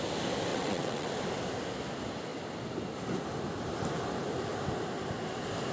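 Small surf waves washing up onto a sandy beach and running back, a steady rushing wash of water.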